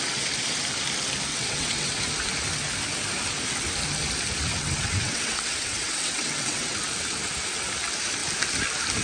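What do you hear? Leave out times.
Water feature in a paved city square, its falling water splashing in a steady rush.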